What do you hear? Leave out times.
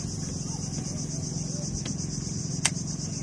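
Steady, high-pitched chorus of insects trilling with a fast even pulse.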